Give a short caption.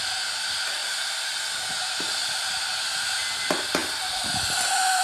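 Pressure cooker hissing steadily as it vents steam, with a few light clicks of a utensil.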